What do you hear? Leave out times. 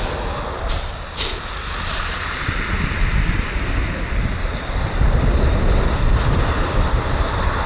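Wind buffeting the microphone over small waves breaking and washing up a shingle beach.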